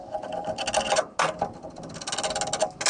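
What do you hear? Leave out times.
A chuck key working the jaws of a four-jaw lathe chuck to release a cast-iron exhaust manifold: faint, irregular metallic clicks and ticks in runs, each with a brief ring.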